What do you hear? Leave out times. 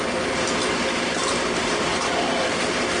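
A steady machine hum.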